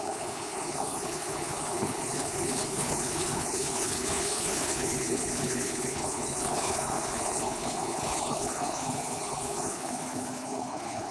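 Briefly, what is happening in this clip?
Field of crate-engine V8 dirt-track race cars running flat out around the oval, a steady drone of many engines.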